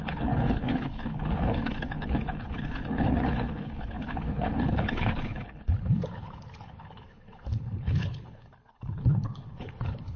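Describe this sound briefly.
Muffled underwater rushing and rumbling from water moving past a GoPro camera as it sinks on a fishing line, with irregular knocks and clicks as the camera and line bump about.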